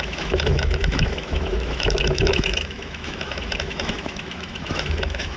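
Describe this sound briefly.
Bicycle freewheel ticking in quick runs as the bike is pushed uphill, over a low rumble.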